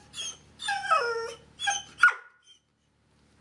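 Dog whining in a series of about five high, falling whines, unhappy at wearing a large cone collar after spay surgery.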